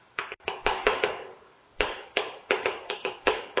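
Chalk tapping and scratching on a blackboard as characters are written by hand: an irregular run of more than a dozen sharp little taps, with a short pause partway through.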